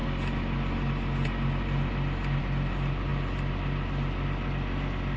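Komatsu PC220-7 excavator's six-cylinder diesel engine idling steadily just after starting, heard from inside the cab, with an even low beat about three times a second. It stays at low idle and won't accelerate, a fault the mechanic suspects lies in the accelerator (governor) motor.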